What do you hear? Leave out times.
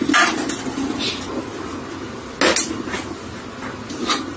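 A few separate sharp clinks and knocks of hard objects, spaced irregularly over a quiet room background.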